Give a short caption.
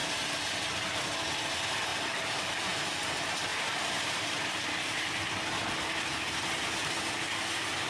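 Ballast regulator working along the track with its rotating broom sweeping ballast stones: a steady engine note under a loud, continuous hiss of brushed rock.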